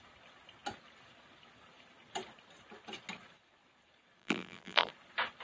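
Metal tongs clicking and tapping against a stainless steel frying pan while turning donuts in the oil. The clicks are sharp and scattered: a few single ones, then a loudest cluster about four and a half seconds in.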